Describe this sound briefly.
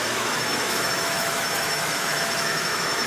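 Upright vacuum cleaner running continuously on nylon Berber carpet.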